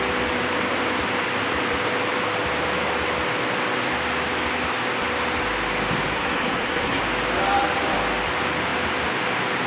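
A steady, even rushing noise with a faint steady hum under it, like a large fan or air handler running.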